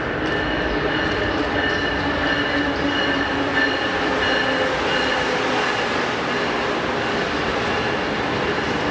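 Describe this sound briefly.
Amtrak Acela Express trainset pulling in alongside the platform and slowing toward a stop, its cars passing close by. Steady high whining tones sit over the continuous noise of the wheels on the rails.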